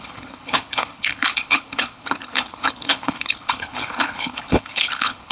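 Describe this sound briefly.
Close-up chewing and mouth sounds of someone eating, with many short sharp clicks.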